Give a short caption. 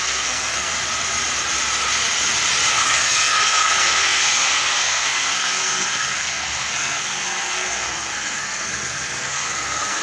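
H0-scale model train running on the layout track: the small electric motor and gears whirring, with the wheels rattling on the rails.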